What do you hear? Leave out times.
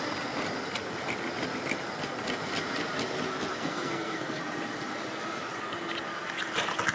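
Model railway trains running on the track.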